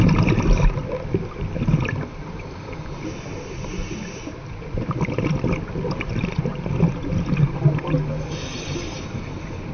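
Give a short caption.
Scuba diver breathing through a regulator underwater.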